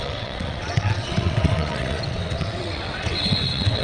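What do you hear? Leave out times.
Basketballs being dribbled on a hardwood gym floor under the indistinct chatter of many players' voices in a large gym.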